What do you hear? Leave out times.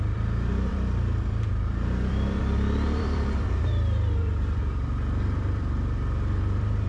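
ATV engine running under way at low trail speed, its note rising and falling a few times with the throttle.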